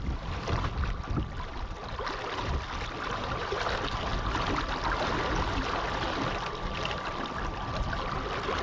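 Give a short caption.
Water rushing and splashing along the hull of a small boat under way, with the faint steady whine of an ePropulsion Spirit 1.0 Plus electric outboard motor running throughout.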